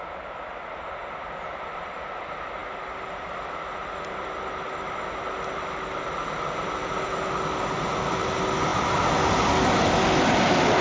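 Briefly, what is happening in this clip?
ÖBB Taurus electric locomotive hauling a mixed freight train, approaching and steadily growing louder.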